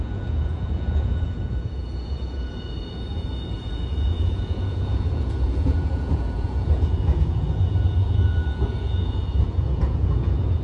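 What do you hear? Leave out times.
Hiroshima Electric Railway Green Mover APEX low-floor articulated tram running past at low speed on the street track as it pulls in to the stop: a steady low rumble of wheels on rail.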